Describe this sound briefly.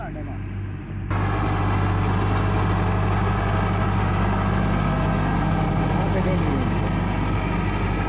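Tractor diesel engine running steadily while it pulls a laser-guided land leveler bucket across a field.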